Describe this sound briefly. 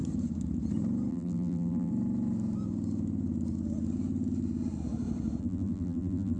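Can-Am Renegade ATV's V-twin engine running on a trail ride.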